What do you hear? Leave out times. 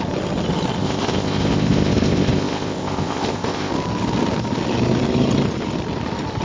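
A group of motorcycles riding together, their engines running in a steady drone with a rush of road and air noise.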